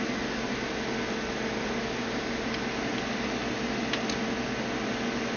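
Steady whir and hum of a running desktop computer's cooling fans, with a few faint clicks.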